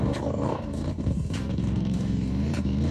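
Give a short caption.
ATV engine revving hard, its pitch wavering up and down, as the quad churns through deep mud.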